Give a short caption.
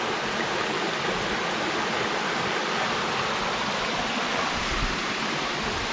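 Shallow stream water rushing steadily over rock slabs and small cascades.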